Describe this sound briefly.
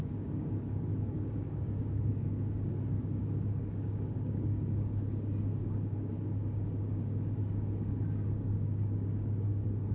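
Cabin noise of a Bombardier Q400 turboprop: the steady low drone of its engines and propellers, heard from a seat beside the wing.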